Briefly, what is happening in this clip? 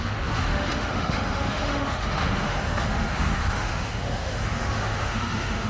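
Diesel engines of a forage harvester and the tractor running alongside it, giving a steady heavy drone while the harvester chops standing corn for silage.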